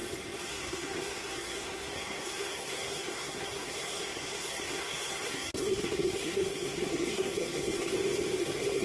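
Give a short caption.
Waste-oil burner of a fire-extinguisher stove burning with air forced in through a blower pipe: a steady roar with a few faint steady tones.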